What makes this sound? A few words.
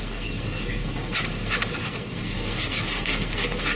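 scratching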